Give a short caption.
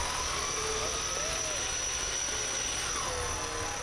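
Off-road 4x4's engine running low as it crawls over rocks, under a steady high-pitched insect whine from the forest, with some wavering pitched sounds coming and going.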